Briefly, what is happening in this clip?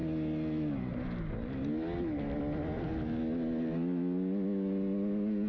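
Dirt bike engine heard from the rider's seat, revving up and dropping back again and again as the rider works the throttle and gears along a snowy track.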